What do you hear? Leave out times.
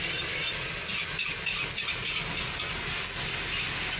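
Fried rice sizzling in a wok while a spatula stirs and scrapes it, with irregular clinks of the spatula against the pan.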